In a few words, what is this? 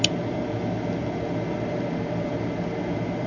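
toggle switch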